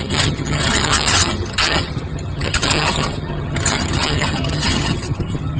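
Tissue paper rustling and crinkling as it is pulled back in a shoebox, in several bursts, the loudest about one and a half and two and a half seconds in, then softer rustles as the shoe is lifted out.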